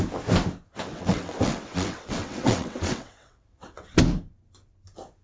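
A chair being handled and shifted: a run of rustling and knocking sounds, then one loud thump about four seconds in and a few light clicks.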